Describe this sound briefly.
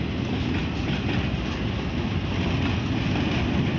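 Freight cars of a long mixed freight train rolling past on the rails: a steady rumble of steel wheels on the track.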